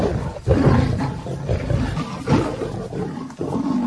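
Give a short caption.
Lions fighting.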